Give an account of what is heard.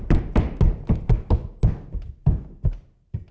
Sound effects > Human sounds and actions
Heavy footsteps on wooden floor with some ambience.